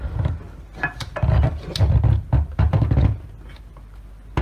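A cordless circular saw's motor and its round circuit board being slid and pressed into the saw's housing by hand: plastic and metal parts rubbing and knocking in a run of small clicks, with a sharp click near the end.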